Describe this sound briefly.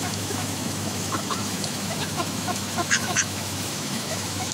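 Mallard ducks at close range: faint scattered clicks and rustles.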